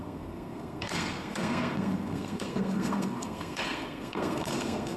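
Plywood parts of a laser-cut wooden model pistol kit clicking and knocking together as they are handled and fitted. A louder knock comes about one and a half seconds in, followed by lighter irregular clicks.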